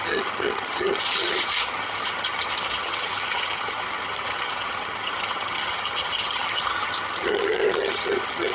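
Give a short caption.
Black vultures grunting.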